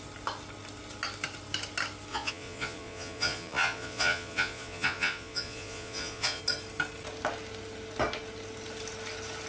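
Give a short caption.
A glass lid clinks down onto a steamer pot.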